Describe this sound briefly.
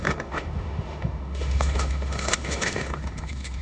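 Small die-cast toy cars clinking and clattering against each other in a plastic bowl as a hand rummages through them.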